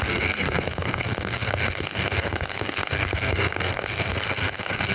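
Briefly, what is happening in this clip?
Electric arc welding: the arc's steady crackling sizzle as a bead is laid on a steel boat shaft joint.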